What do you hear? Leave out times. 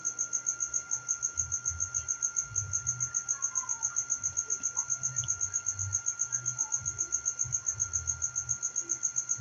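Crickets trilling steadily in the background: one continuous high-pitched trill with a quick, even pulse, under faint room noise.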